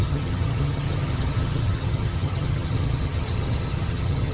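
Steady low rumble of running mechanical equipment with a faint constant high whine, and one small click about one and a half seconds in as wire connectors are pushed back onto a terminal.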